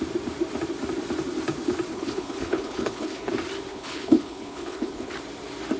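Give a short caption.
Paper towel rubbing and wiping over the powder-coated steel lid of an ammo can, over a steady low hum.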